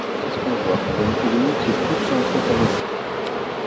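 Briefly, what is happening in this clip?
Honeybees buzzing over an opened hive: a steady hum of the colony.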